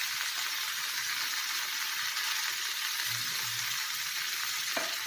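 Cubes of raw plantain frying in oil in a kadai, a steady sizzle, with one short click about four and a half seconds in.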